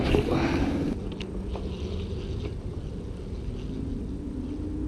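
A cast with a spinning rod: a swish and line hissing off a Van Staal 150 spinning reel for about a second, then a click. After that comes the faint steady purr of the reel being cranked as the lure is worked back.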